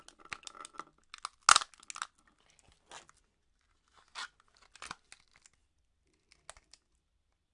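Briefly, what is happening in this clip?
Raw soy-sauce-marinated swimming crab (ganjang gejang) being pulled apart by hand: the shell and legs crack and snap now and then, with wet tearing as the top shell is pried off.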